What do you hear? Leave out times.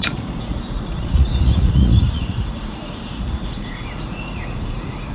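Birds chirping in short rising and falling calls over low rumbling gusts of wind noise.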